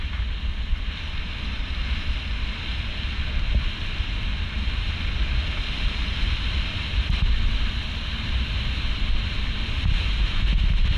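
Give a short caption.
Mountain bike descending a dirt forest trail, heard from a helmet-mounted GoPro: wind buffeting the microphone, tyres rolling over the dirt, and frequent knocks and rattles from the bike over bumps.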